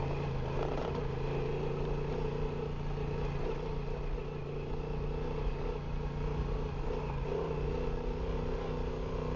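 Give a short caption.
Adventure motorcycle engine running steadily, heard on board while riding a gravel trail, with wind and road noise over the microphone.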